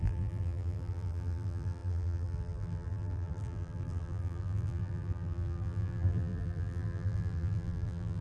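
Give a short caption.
An engine idling: a steady low rumble.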